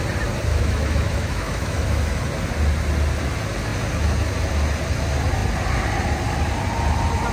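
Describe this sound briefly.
Steady outdoor ambience: an even rush of noise with a low rumble that comes and goes, and faint background voices.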